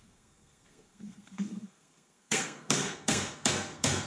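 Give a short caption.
Claw hammer striking the thick steel tabs of a ball-joint link held in a clamp, trying to bend them over. A few lighter taps come first.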